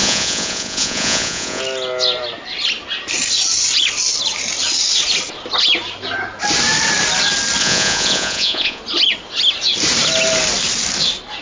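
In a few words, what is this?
pebbles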